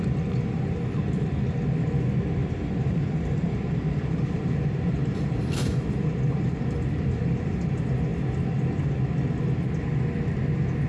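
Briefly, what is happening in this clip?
Steady low background rumble.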